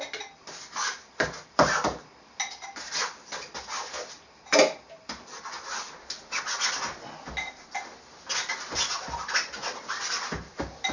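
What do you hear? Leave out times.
Brushes scraping and a rag rubbing over paper laid on the floor, broken by many short clicks and knocks of paint pots and tools being handled.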